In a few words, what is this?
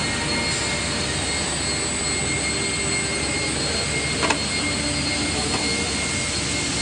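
filling machine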